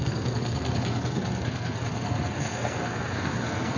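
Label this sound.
bus engine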